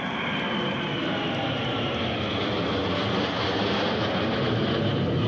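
A formation of jet aircraft, one large jet with four fighter jets, flying overhead: a steady jet roar that grows louder, with a faint high whine slowly falling in pitch.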